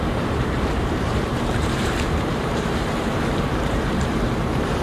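Steady waterside ambience of wind and water: a constant low rumble and hiss with no distinct events.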